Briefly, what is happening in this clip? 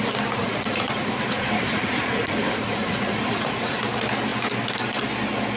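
Crunchy Chick Boy corn snacks being chewed and their plastic bag handled: faint, irregular crisp clicks and crackles scattered throughout, over a steady low hum.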